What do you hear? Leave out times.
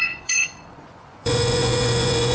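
A drill press running steadily with a steady tone as a twist drill, lubricated with cutting oil, cuts into the steel hub of a chuck wrench.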